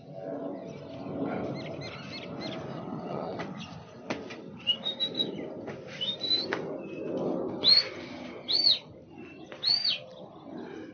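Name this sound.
whistle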